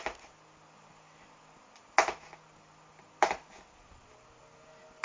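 A few sharp knocks on a cardboard box: a quick double knock just after the start, then single knocks about two, three and a half and five seconds in.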